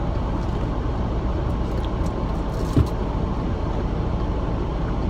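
Steady low hum of a car idling, heard from inside its cabin, with a brief short low sound about two and a half seconds in.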